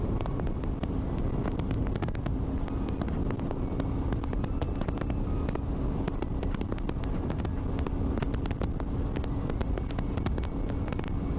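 Motorcycle engine running at a steady pitch at cruising speed, with heavy wind rush and buffeting on the microphone.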